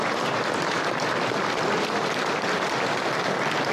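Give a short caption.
Large seated audience applauding an award recipient, a dense, even patter of many hands clapping at a steady level.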